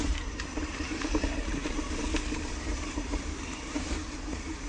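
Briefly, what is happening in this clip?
Traxxas TRX-4 RC crawler's electric motor and drivetrain whining steadily as it drives over gravel, with a low rumble.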